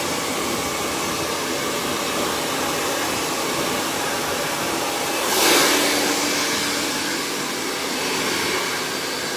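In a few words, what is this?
hair dryer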